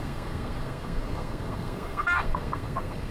Harmony farm, Choma, Zambia - midday sounds around the farm
heavy mid-day breeze in the large trees... and farm life in motion...
Southern Province, Zambia, 12 July 2016, ~13:00